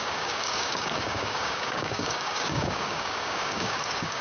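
Steady hiss of rain, with a few faint knocks and clicks about two to three seconds in.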